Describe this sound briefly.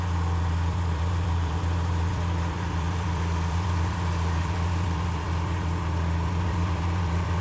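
Komatsu D53P crawler bulldozer's diesel engine running steadily under load while it pushes earth with its blade, a constant low drone.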